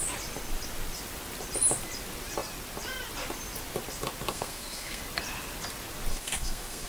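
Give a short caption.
Short high chirps, like small birds calling, repeat on and off throughout.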